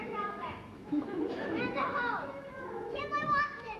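Young children's high-pitched voices chattering and calling out over one another, with a louder exclamation near the end.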